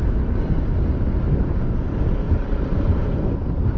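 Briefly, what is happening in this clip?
Bajaj Pulsar RS200 motorcycle riding at a steady cruise, its single-cylinder engine running evenly under a constant rush of wind on the camera's microphone.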